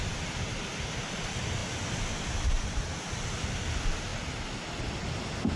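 Steady rushing outdoor background noise at the water's edge, with a brief low knock about two and a half seconds in and a short low sound near the end.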